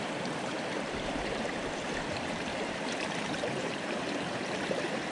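Steady rush of a river running fast over rocks.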